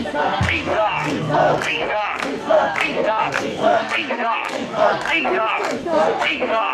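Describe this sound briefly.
Crowd of mikoshi bearers chanting a rhythmic call in unison, repeated over and over without a break as they carry the portable shrine.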